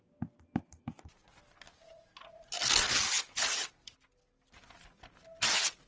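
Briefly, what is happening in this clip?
A few faint clicks.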